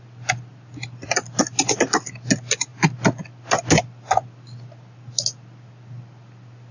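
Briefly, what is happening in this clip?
Computer keyboard typing.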